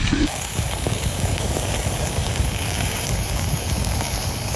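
Steak and vegetables frying in a small camp frying pan: a steady, gentle sizzle at a moderate heat, with one faint click partway through.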